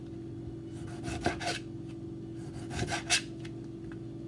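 Chef's knife slicing through a tomato, the blade rasping through the skin and knocking on the cutting board in two short runs of strokes about a second and a half apart, over a steady hum.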